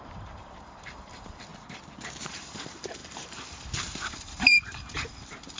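American Hairless Terriers scampering and scuffling together over dry leaves and sand, their paws making a patter of short rustles, with one brief high-pitched yip about three-quarters of the way through.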